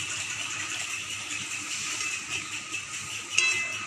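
Wooden spatula stirring jackfruit seeds in a thin masala gravy in a kadai, a soft, steady wet scraping, with one sharp knock about three and a half seconds in.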